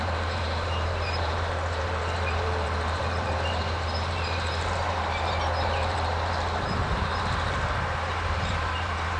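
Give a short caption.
John Deere 4010 tractor engine running steadily under load, pulling a chisel plow.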